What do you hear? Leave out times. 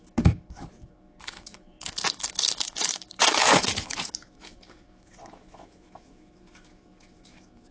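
A hockey card pack's wrapper being torn open and crinkled in the hands, in several short bursts of tearing and crackling with quiet gaps between them.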